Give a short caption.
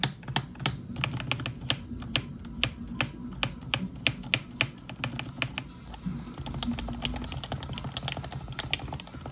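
Typing on an HHKB Professional 2, a Topre electrostatic capacitive keyboard.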